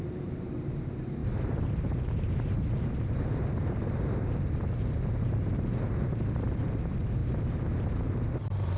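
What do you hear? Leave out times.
Kawasaki KLR 650 single-cylinder motorcycle running under way, with wind rushing over the microphone. The engine note holds steady for stretches and changes suddenly a few times.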